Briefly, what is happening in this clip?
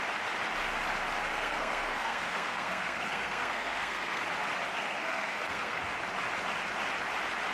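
Audience applauding: dense, even clapping that keeps up at a steady level without a break.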